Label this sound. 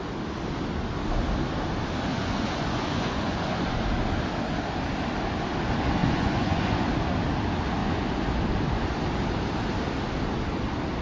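surf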